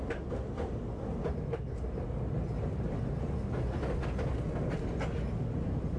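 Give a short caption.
Tram running along its track, heard from on board: a steady low rumble of steel wheels on the rails, with scattered clicks and clunks from the wheels here and there.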